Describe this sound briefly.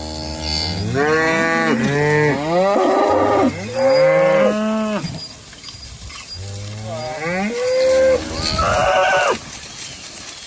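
Several cattle mooing, deep calls that rise and fall in pitch and overlap one another.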